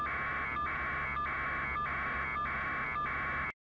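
Helicopter in flight: a steady noise with a regular pulse about every 0.6 s over a low hum, cut off suddenly near the end.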